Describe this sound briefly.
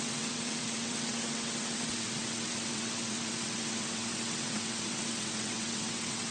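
Steady hiss of a light aircraft's cockpit intercom audio, with the Robin DR400's engine hum faint beneath it as a few steady tones in cruise.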